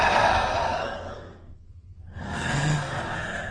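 A man taking slow, deliberate deep breaths: one long, noisy breath, then after a pause of about half a second another, with a brief voiced sigh in it.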